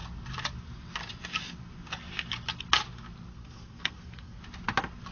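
Irregular light clicks and rustles of small plastic parts being handled, a bottle cap and funnel-type pieces, over a steady low hum.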